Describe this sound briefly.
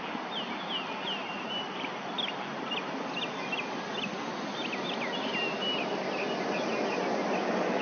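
Outdoor ambience with a steady background hiss and series of short, high chirping bird calls throughout.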